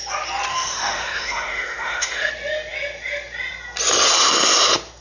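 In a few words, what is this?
slurping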